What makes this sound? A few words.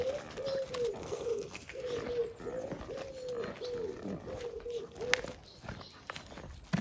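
pigeon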